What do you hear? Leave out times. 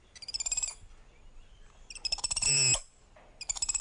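Spider monkeys calling.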